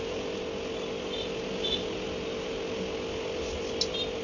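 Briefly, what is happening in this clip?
A steady background hum, with a few light clicks and taps as stiff white craft-board panels and a small plastic glue bottle are handled and pressed together.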